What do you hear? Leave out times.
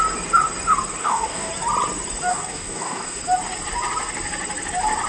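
Domestic turkeys calling: a quick run of five short yelps.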